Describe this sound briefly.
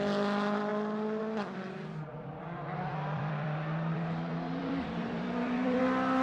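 Rally car engines at full throttle, several cars in turn, each revving up through the gears with quick shifts and lifting off.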